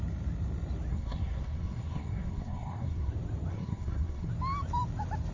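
Baby macaque giving a few short squeaky calls: one about two and a half seconds in, then a quick string of four or five about four and a half seconds in. A steady high-pitched hum and a low outdoor rumble lie under them.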